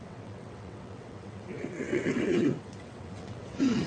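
A brief, breathy chuckle of laughter about two seconds in, against quiet room tone.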